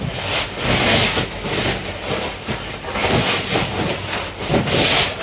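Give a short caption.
Fabric rustling and rubbing in irregular swishes as a pillow is worked into a pillowcase.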